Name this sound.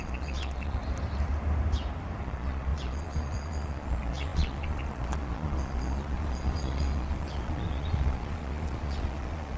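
songbird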